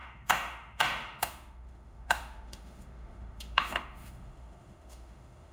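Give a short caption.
Knife chopping hard noni fruit: about ten sharp, unevenly spaced blows.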